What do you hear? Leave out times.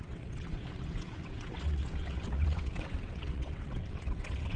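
Dirty water and rice being poured out of a plastic car coolant reservoir into a plastic basin, a continuous pour and trickle with many small clicks: the rice-and-bleach cleaning mix being drained from the tank.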